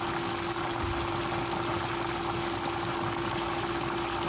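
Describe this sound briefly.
Karaage (Japanese fried chicken) deep-frying in hot oil: a steady, dense sizzle and crackle of bubbling oil, with a steady hum underneath.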